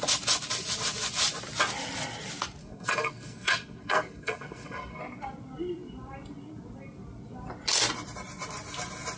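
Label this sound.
toothbrush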